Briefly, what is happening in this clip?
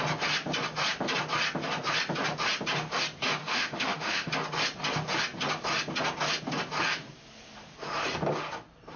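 A few wooden knocks and some handling.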